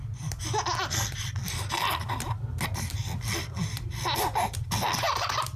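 A baby laughing in short, breathy bursts, over a steady low hum.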